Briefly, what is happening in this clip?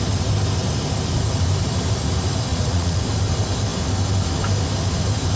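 Steady flight-deck noise in an Airbus A320 full flight simulator during an idle-thrust descent: a constant low hum under an even rushing hiss.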